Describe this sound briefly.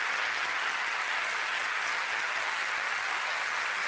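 Audience applauding.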